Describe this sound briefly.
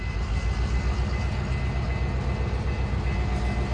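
Diesel freight train's engines rumbling, growing louder as it approaches.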